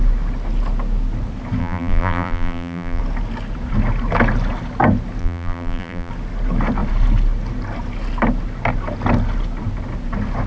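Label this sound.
kayak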